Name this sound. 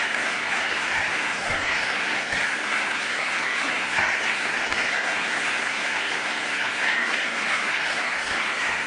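applause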